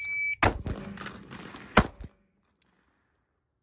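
Shot timer's start beep, about half a second long, then a carbine shot and, about 1.35 s later, a louder pistol shot. The gap between the two shots is the rifle-to-pistol transition time.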